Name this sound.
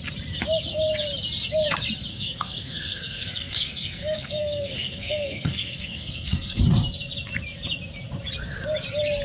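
birds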